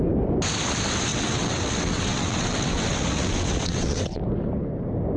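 Whitewater rapids rushing close past a kayak-mounted action camera, with a heavy low rumble of water and wind buffeting the microphone. About half a second in, the sound abruptly turns brighter and hissier for a few seconds, then drops back, with a brief sudden dropout just before the end.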